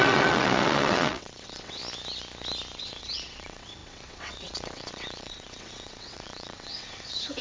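A Shinkansen bullet train's horn sounding one long steady note that fades and cuts off sharply about one and a half seconds in. After that, birds chirp faintly and repeatedly.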